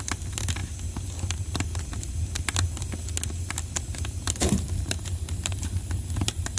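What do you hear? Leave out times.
Fire crackling: dense, irregular pops and snaps over a steady low rumble.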